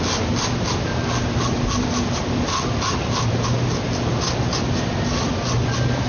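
Blackland Sabre safety razor scraping through stubble on the upper lip in quick, faint strokes, several a second at first and more spaced out later.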